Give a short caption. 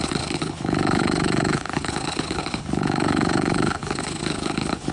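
Black-and-white tuxedo house cat purring steadily while being stroked.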